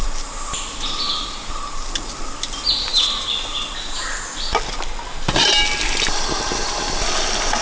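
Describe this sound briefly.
Birds chirping and calling against steady background ambience.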